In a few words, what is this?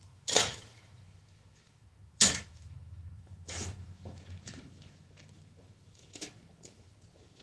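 shovel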